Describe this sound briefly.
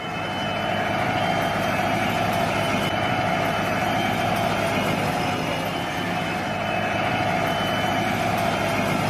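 Toy tracked excavator running.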